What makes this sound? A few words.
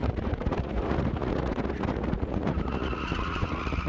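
sports car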